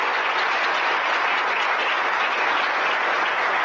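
Conference audience applauding, steady clapping at the end of a talk.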